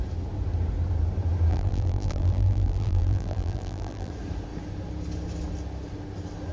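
Low, steady rumble of a car's engine and road noise, heard from inside the cabin while driving, easing off a little about halfway through.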